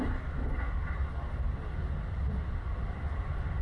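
Steady low rumble of a JR Tokaido Line train running along the track, heard from inside the carriage.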